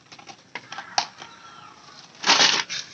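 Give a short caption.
Handling noise of multimeter test leads and wiring being moved: scattered light clicks.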